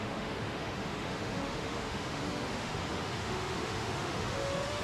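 Mountain stream rushing over rocks in small cascades and chutes: a steady, loud rush of white water.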